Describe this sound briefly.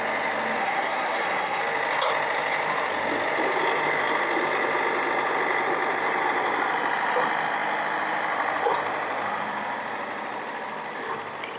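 Mini excavator's diesel engine running steadily as the machine works, with a few sharp knocks from the machine.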